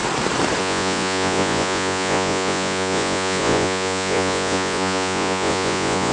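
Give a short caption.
Muddy storm runoff rushing down a washed-out dirt street as a fast torrent: a steady noise of rushing, splashing water.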